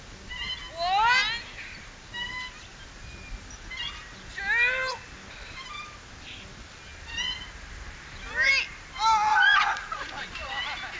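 Short, high-pitched squeals and whoops from people on playground swings, a few seconds apart, with the loudest burst of shrieks about nine seconds in as riders jump off.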